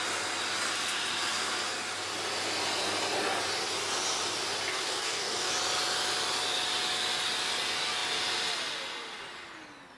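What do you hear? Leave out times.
Shark vacuum cleaner running at full suction with its under-appliance wand drawing air along the floor.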